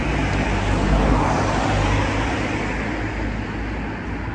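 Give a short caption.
A car passing on a street.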